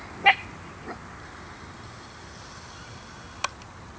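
A dog barking: two short, high-pitched barks in quick succession at the start, then a fainter third about a second in. A single sharp click near the end.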